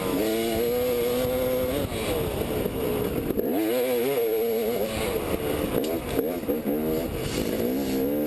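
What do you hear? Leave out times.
Dirt bike engine heard close up from the rider's helmet, revving up and falling back again and again as the bike is ridden along a rough trail.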